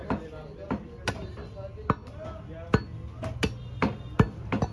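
Heavy butcher's blade chopping beef on a wooden chopping block: a string of sharp, irregularly spaced chops, around ten in all.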